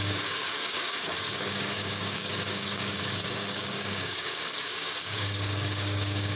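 Onions and ginger-garlic paste sizzling in hot oil in an aluminium pot. A steady low hum runs under it, fading about half a second in and coming back strongly about five and a half seconds in.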